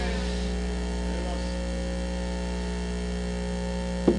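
Steady electrical mains hum from a microphone and sound system, with one short tap near the end.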